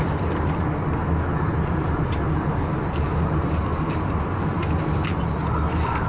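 Steady low engine rumble, with a few light clicks and taps.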